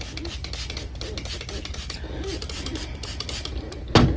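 Makeup brush bristles rubbing and scratching in many quick short strokes over wig lace at the hairline. Near the end comes a single sharp knock.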